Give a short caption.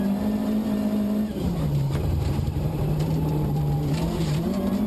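Rally car engine heard from inside the cabin, driven hard: its pitch climbs and drops again and again as the driver works through the gears and lifts for bends.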